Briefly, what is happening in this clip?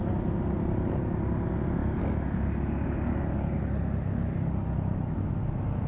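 Motorcycle under way: its engine runs steadily under a heavy rush of wind on the microphone.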